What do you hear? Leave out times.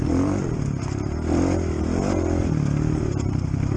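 250 dirt bike engine running under way on a rough, stony track, its revs rising and falling repeatedly as the rider accelerates and eases off, with clatter from the bike over the stones.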